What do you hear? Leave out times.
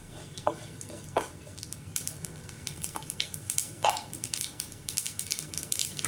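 Mustard and cumin seeds sizzling in hot oil.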